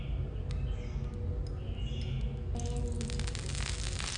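Liquid poured from a bowl onto a hot griddle plate. There is a faint trickle at first, then sizzling and spitting crackles start about three seconds in and grow louder.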